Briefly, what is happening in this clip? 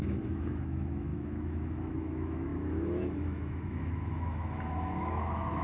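Distant stunt-car engines revving up and down during burnouts and skids, over a steady low rumble.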